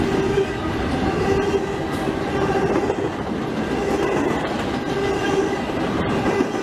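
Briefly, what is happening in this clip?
Norfolk Southern double-stack intermodal container train passing close by at speed: a steady roar of railcars rolling over the rails.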